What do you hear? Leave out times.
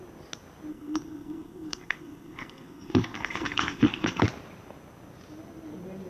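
Handling noise from a squishy rubber toy being moved about close to the microphone.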